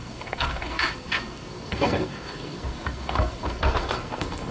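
Plastic LEGO pieces of a built LEGO Creator Mini Cooper model (set 10242) clicking and knocking as the model is handled and its roof is fitted back on: a few scattered, sharp clicks, the clearest about a second in.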